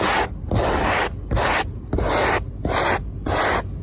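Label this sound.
scrub brush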